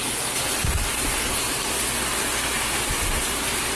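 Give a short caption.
Boneless chicken breasts frying in a pan, a steady sizzling hiss.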